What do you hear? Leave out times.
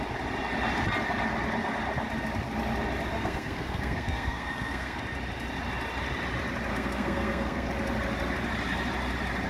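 Diesel engine of a hi-rail grapple truck running steadily while it works its grapple at the track.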